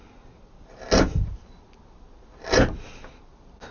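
Two short strokes of a hand chisel paring the saw fuzz off a softwood tenon's shoulder, one about a second in and another near the three-second mark.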